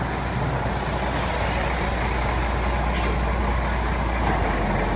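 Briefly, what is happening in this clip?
Street traffic noise: a steady low engine rumble, like a motor vehicle idling close by, under a rough wash of road noise.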